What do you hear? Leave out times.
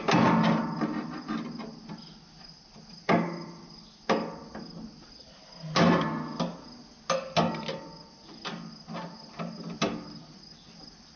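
Broken steel bandsaw blade and sawmill head clanking and ringing in several sharp knocks as the blade is pulled and worked loose.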